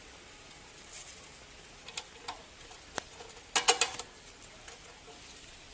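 Small clicks and taps of a steel bolt being pushed by hand through a tiller's handlebar bracket. A few single clicks come first, then a quick cluster of louder clicks about two-thirds of the way in, over a steady faint hiss.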